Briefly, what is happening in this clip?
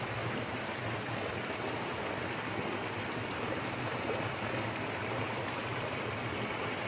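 Small creek waterfall pouring over a log jam into a shallow pool: a steady, unbroken rush and splash of falling water.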